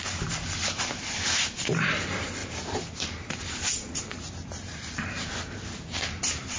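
A stretchy fabric wrist-guard sleeve being pulled up over a forearm and worked into place by hand: rustling and rubbing of cloth against skin, with a few sharp little ticks. The guard's gel pad is still soft and unhardened.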